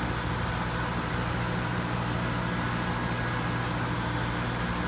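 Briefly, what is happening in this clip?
Steady hum of running industrial plant machinery, electric motors and fans, with a constant low drone. A faint high whine strengthens now and then.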